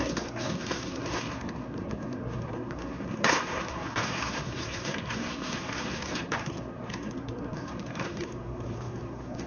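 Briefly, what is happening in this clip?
Plastic zip-top freezer bag being handled and pulled open, crinkling irregularly.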